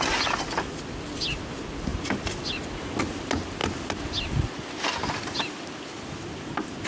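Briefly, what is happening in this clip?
Bamboo stakes being hammered in.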